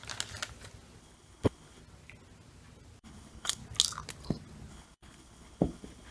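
A crisp cracker crunching as it is bitten into, a cluster of sharp crackly snaps about three and a half seconds in, after a shorter run of crackles at the start. Near the end comes a single sharp tap as a cracker drops onto a tile floor.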